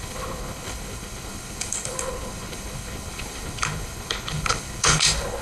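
Irregular clicks of computer keys being pressed: scattered single taps and short clusters over several seconds, the loudest a quick double click about four and a half seconds in, over a steady low background hiss.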